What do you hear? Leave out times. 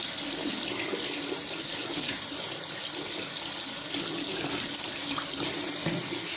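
Tap water running into a sink and splashing over an electric shaver's foil head as it is rinsed by hand to wash out shaved stubble.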